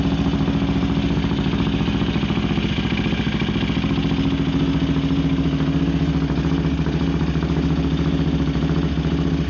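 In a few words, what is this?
ATV engine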